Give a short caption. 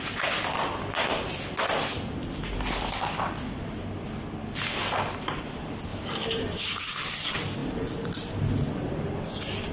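Sheets of paper being handled and turned over: faint, scattered rustles and flicks.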